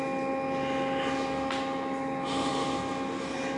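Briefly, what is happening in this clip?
Steady electrical hum made of several steady tones.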